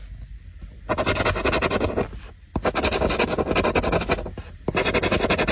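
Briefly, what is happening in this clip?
A scratch-off lottery ticket clipped to a hardboard clipboard, its coating scraped off with the tip of a pen.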